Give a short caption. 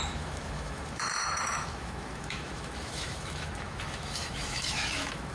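Metal spoon stirring a thin, watery curry in a clay pot.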